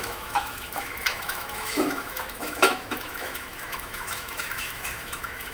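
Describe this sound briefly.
Steady hiss of a lit gas-stove burner under an empty nonstick kadai.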